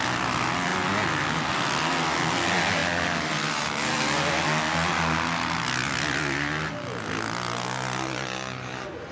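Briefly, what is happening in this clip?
Several motocross bikes racing, their engines revving up and down as they pass one after another.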